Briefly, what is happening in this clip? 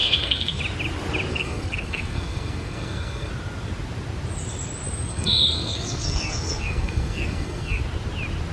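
Small songbirds singing in short bursts of quick, high chirps and trills.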